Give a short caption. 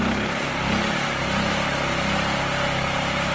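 Small engine of a mini tractor running under load as it tries to pull out of mud, its pitch rising and falling several times as it is revved.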